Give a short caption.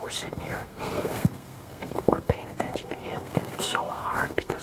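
A man whispering in a low, hushed voice, on and off.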